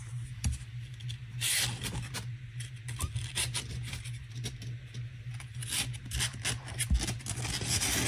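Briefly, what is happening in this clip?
Young kittens moving about in a cardboard box: scratchy rustling and knocks of paws on cardboard and blanket, with a few faint, short high mews, over a steady low hum.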